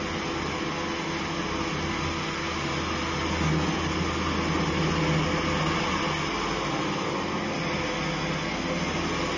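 CNC machining center milling a block with a 50 mm face-mill head under flood coolant: a steady cutting and spindle noise with coolant spray. The cutter is ramping into the cut at a slow feed and runs smoothly, without chatter.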